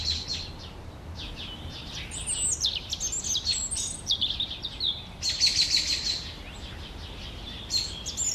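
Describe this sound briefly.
Canaries chirping: many short, high calls repeated throughout.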